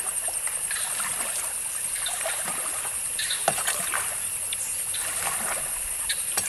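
A flat kitchen spatula used as a paddle dipping and splashing in pond water as a plastic-bottle raft is paddled, with irregular soft splashes and a couple of sharp knocks, about three and a half and six and a half seconds in.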